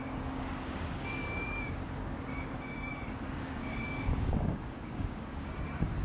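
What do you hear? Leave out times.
Motor-vehicle road traffic noise with a steady engine hum.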